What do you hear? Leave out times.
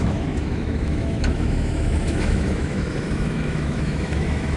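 Heavy diesel engines of a tracked excavator and a dump truck running steadily.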